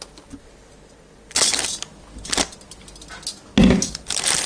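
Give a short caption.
Fresh green peas being shelled by hand: pods split open and peas drop into a plastic zipper bag, heard as scattered sharp clicks and crackles.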